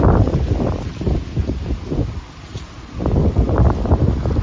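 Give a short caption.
Wind buffeting the microphone in uneven gusts, with grass and leaves rustling.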